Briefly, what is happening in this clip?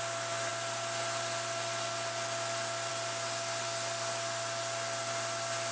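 CNC benchtop milling machine running an end mill through a small metal part: a steady machine whine of several held tones over a constant hiss.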